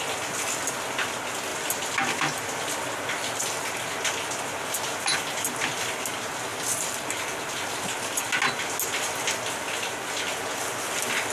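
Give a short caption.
Whole spices, cumin and coriander seeds among them, pouring into a hot, dry metal pan for dry roasting: a steady pattering hiss like light rain, with a few sharp clicks as harder pieces land.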